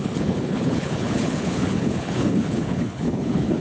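Sea waves breaking and washing over rocks, with wind buffeting the microphone in a steady low rumble that drops away briefly about three seconds in.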